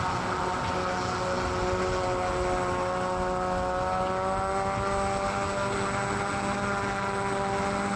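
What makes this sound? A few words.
RC fan boat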